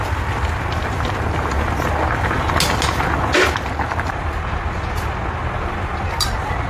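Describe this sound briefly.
A metal utensil clinking and knocking against an aluminium pot as spaghetti is stirred into boiling water, in short irregular clinks.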